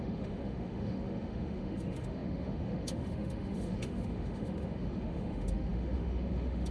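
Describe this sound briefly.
Steady low rumble of a car heard from inside the cabin.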